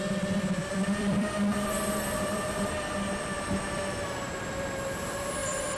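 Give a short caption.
FPV quadcopter's motors and propellers whining, heard from its onboard camera, with rushing air behind.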